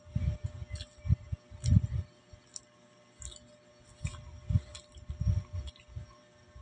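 A person chewing a mouthful of banana close to the microphone: irregular soft low thuds mixed with small wet mouth clicks.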